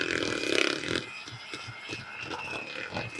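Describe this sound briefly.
Electric hand mixer running, its beaters churning thick softened cream cheese and chopped green chilies.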